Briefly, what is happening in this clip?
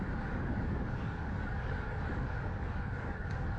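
Steady wind rushing over the microphone of a camera on a racing bicycle at speed, with faint steady tones from the moving bike underneath.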